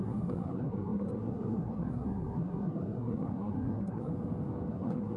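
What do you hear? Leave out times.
Cabin noise inside an Airbus A320 descending to land, heard from a window seat over the wing: a steady roar of airflow and its CFM56 engines, with a steady hum running through it.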